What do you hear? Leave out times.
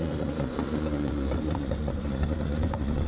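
Turbocharged Datsun 240Z engine and exhaust heard from inside the cabin while driving. The engine note holds fairly steady.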